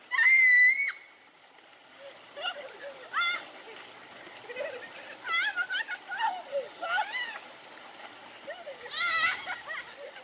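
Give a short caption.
Young people shrieking, yelling and laughing with water splashing during a splash fight, over the steady rush of river rapids.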